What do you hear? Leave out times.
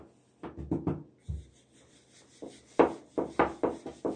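Wooden rolling pin working thin dough on a wooden board: runs of rubbing strokes with sharp knocks of wood on wood, broken by short pauses.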